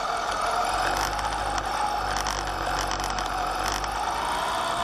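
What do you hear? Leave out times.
Onboard sound of an Axial Wraith RC truck driving over grass and dirt: the electric motor and two-speed gearbox whine, the pitch rising and falling with the throttle, over a low rumble and rattling from the chassis bouncing on the rough ground.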